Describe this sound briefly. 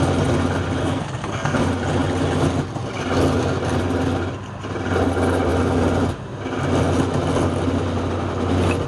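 Wood lathe running with a steady motor hum while a hand-held flat chisel cuts the spinning wood, the rough cutting noise swelling and fading with each pass of the tool.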